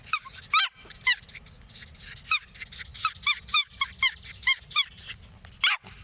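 Jack Russell terrier giving a rapid string of short, high-pitched yips and whines, about three or four a second, with a brief break about three and a half seconds in.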